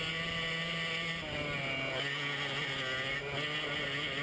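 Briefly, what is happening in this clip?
Racing kart's Swedetech HPV2 engine, heard onboard at race pace, its pitch climbing on the straights and dropping as the kart slows for the corners, several times over.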